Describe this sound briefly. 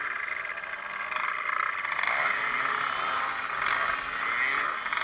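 A pack of small Kymco 50cc scooter engines running and revving together at a race start, a dense high buzz with many pitches rising and falling at once.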